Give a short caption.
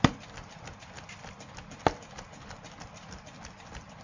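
A pink folding hand fan waved rapidly close to the microphone, giving a fast, steady flapping with a few sharper clicks scattered through, as a face is fanned dry after setting spray.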